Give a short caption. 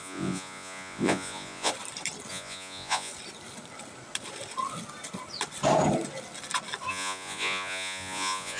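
Hands crushing dried clumps of gritty red dirt and letting the loose grains trickle down: soft crunches with scattered sharp clicks of grit.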